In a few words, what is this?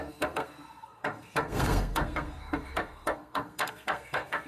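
hammer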